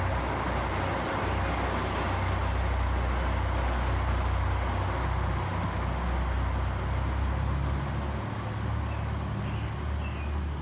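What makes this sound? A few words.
diesel train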